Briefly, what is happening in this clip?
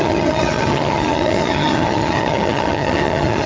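Intermodal freight train's cars rolling past, loaded with highway trailers and double-stacked containers: a steady rumble and clatter of steel wheels on the rails, with a continuous high squeal from the wheels.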